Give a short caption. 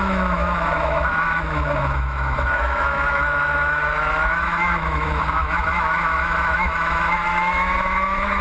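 Racing kart engine heard onboard, revving up along the straights and dropping sharply under braking for the corners.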